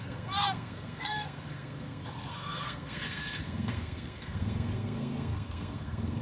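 White Chinese geese honking: two short, loud honks falling in pitch about half a second in, then fainter calls. A brief rushing noise comes about three seconds in, over a steady low rumble.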